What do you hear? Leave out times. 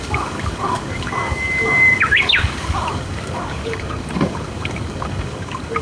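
A bird calling.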